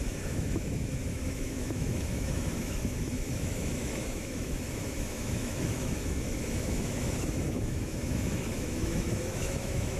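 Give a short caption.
Steady low rumble of wind buffeting the camera microphone and mountain-bike tyres rolling on asphalt while riding at speed.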